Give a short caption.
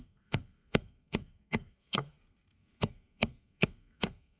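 Axe chopping into a log held down by hand.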